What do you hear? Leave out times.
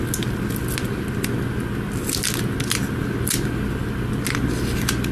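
Adhesive tape being peeled by hand off the metal can of a small DC motor: scattered crackles and ticks.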